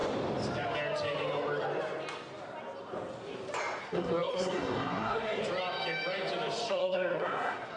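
A wrestler's body slammed onto the wrestling ring's mat, a heavy thud just after the start, with more thuds a few seconds later, amid shouting voices.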